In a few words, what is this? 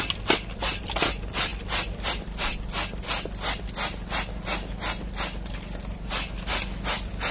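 spray bottle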